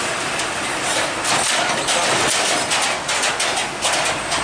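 Heavily loaded truck crossing a railway level crossing: its engine running while its wheels and body give an irregular run of sharp knocks and clatters going over the rails.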